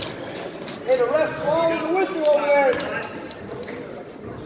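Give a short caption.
A basketball bouncing on a hardwood gym floor, echoing in a large hall, with players' voices calling out.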